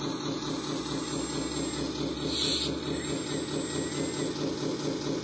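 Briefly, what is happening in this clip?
Radio-controlled hydraulic CAT wheel loader running: a continuous engine-like drone that rises and falls in pitch as the machine is worked.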